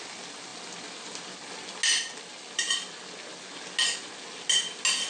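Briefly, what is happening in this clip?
A fork clinking as cooked shrimp are pushed off a plastic plate into a hot pan of pasta.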